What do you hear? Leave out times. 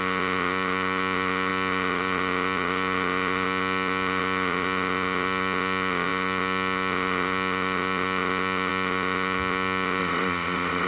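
MIG welding arc on a DIY CNC welding machine laying a continuous bead: a steady, unbroken electrical buzz and hum with many held tones.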